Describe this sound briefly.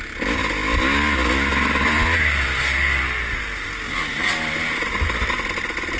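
Dirt bike engine revving up and down again and again as it is ridden along a rough trail, with scattered sharp knocks and rattles from the bike over bumps. It is heard from a helmet-mounted camera.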